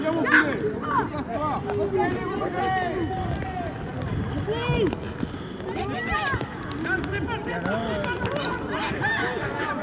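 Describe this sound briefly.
Many overlapping voices shouting and calling out from youth rugby players and touchline spectators during open play.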